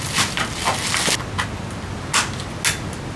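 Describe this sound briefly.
Plastic packaging crinkling and rustling as a new camera is unwrapped.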